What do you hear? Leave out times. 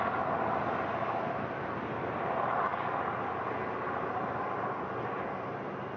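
EMD diesel locomotive engines working a freight train.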